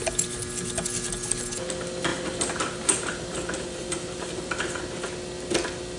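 Light, irregular clicks and taps of small plastic and metal parts being handled on the front axle of a 1/10 scale RC truck, around the C-hub and steering knuckle. A few sharper clicks stand out, about two, three and nearly six seconds in.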